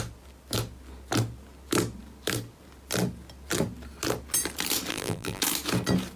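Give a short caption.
Slime being squeezed and poked by hand. It starts with dense wet crackling and squelching.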